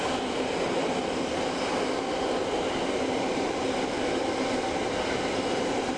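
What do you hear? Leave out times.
A Class 66 diesel locomotive hauling an intermodal container train through a station at speed.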